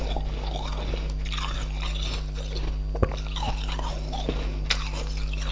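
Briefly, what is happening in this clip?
Close-miked crunching and chewing of ice frozen in a plastic water bottle, with many sharp bites and crackles.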